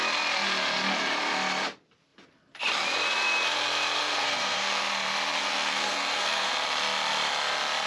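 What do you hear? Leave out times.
Cordless drill-driver with a socket spinning nuts onto threaded-bar bolts through a timber frame, in three steady runs.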